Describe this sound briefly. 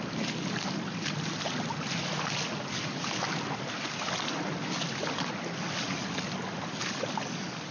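Muddy floodwater rushing over a driveway and an overflowing roadside ditch: a steady rush with many small splashes and gurgles.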